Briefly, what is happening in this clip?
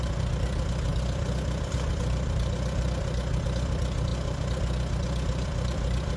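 Farmall A tractor's four-cylinder gasoline engine running steadily on its freshly rebuilt Zenith carburetor, with the oil-bath air cleaner just cleaned of water and refilled with oil after the engine had been running rich and rough for lack of air.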